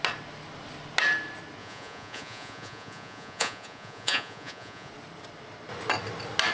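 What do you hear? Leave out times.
Hand hammer blows.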